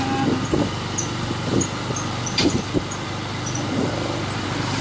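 Motorcycle engine running steadily on the move, with road noise. A single sharp click about two and a half seconds in.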